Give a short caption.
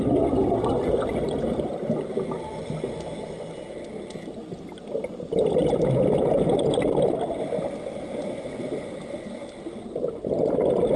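Scuba regulator exhaust bubbles from the diver's breathing, heard underwater.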